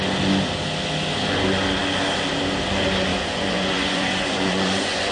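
High-pressure water cleaner running steadily. Its pump hums under the hiss of the jet as it blasts loose mortar and dirt out of the joints of a stone wall.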